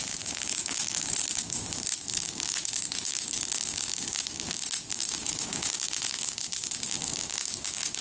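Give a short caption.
Bonfire of freshly pruned green olive branches, the leafy twigs burning with a dense, continuous crackling and popping.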